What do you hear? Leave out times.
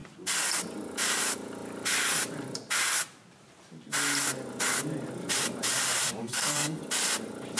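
Gravity-feed airbrush spraying paint in about a dozen short bursts of air as its trigger is pressed and released.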